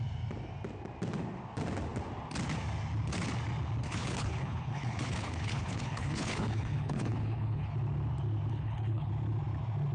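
A rapid volley of firework bangs and crackles from the finale of a pyromusical fireworks show. It stops after about seven seconds, leaving a steady low rumble.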